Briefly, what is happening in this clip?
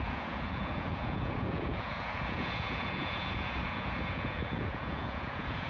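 Boeing 787-10's twin turbofan engines running at taxi power as the airliner turns and taxis past.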